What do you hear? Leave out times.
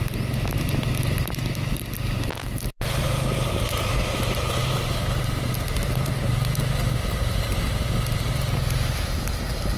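Open twig fire crackling with many sharp, irregular pops over a steady low rumble.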